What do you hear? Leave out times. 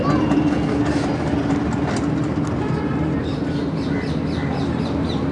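A steady low hum with indistinct voices, and faint scattered clicks and chirps over it.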